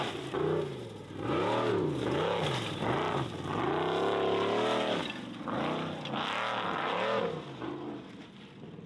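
Formula offroad buggy engine revving hard in quick repeated throttle bursts, its pitch rising and falling with each one, as the car climbs the dirt track. About three and a half seconds in it holds one longer, sustained rev, and it eases off somewhat near the end.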